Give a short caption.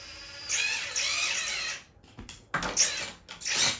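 DeWalt cordless drill/driver motor whirring as it drives a screw into the lamp's metal ring.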